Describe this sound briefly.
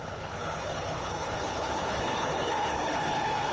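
Intermodal container freight train approaching and passing close by, its locomotive's low steady hum and the rolling of the wagons on the rails growing steadily louder.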